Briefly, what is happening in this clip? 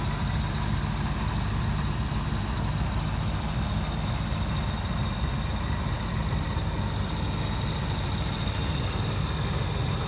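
2003 Ford Lightning's supercharged 5.4-litre V8 idling steadily, with a thin steady high whine above the low engine note.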